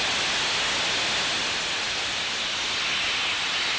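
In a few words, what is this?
steam locomotive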